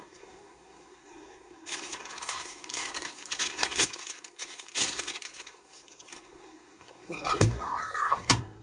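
Paper sheets rustling and crinkling as they are laid over a jersey on a heat press, with a few sharp clicks. Then the heat press is pulled shut by its lever: a loud clunk with a short wavering squeak, and a second sharp click about a second later, over a faint steady hum.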